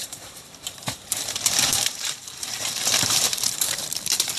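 Dry leaves and debris rustling and crackling as they are disturbed, with scattered sharp clicks and scrapes. The sound grows busier and louder about one and a half seconds in.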